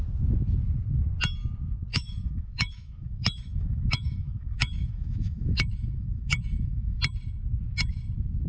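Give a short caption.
Hammer striking a steel trap stake to drive it into the ground.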